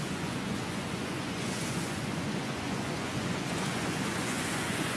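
Steady roar of breaking ocean surf, water rushing as a wave curls and crashes.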